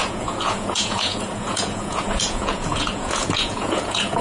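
Close-up chewing and wet mouth clicks of people eating rice and chicken curry by hand, with irregular sharp smacks and clicks throughout.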